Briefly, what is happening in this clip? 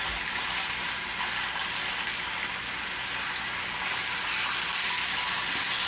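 Marinated chicken chunks sizzling in oil in a hot cast-iron skillet, a steady hiss, as a fork moves the pieces around the pan.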